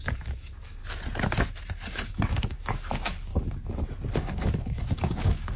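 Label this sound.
paper handling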